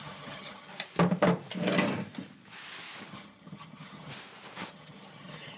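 Two or three quick soft thumps followed by a brief rustle of bedding, as a person drops into bed and pulls the covers over.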